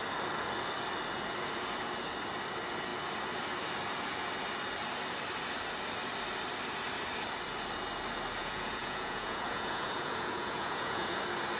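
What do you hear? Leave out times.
Vorwerk Kobold vacuum cleaner running steadily at a raised power setting: a constant rushing air noise with a faint high whine, its narrow nozzle sucking dust off an air-conditioner grille.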